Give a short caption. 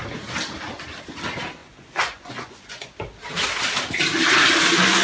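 A bucket of water poured into a toilet bowl to flush it by hand.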